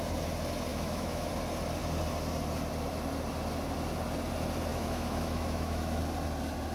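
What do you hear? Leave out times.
Tractor-driven wheat thresher running steadily at working speed, powered by a Massey Ferguson 385's diesel engine: a low, even engine drone under the machine's steady running noise.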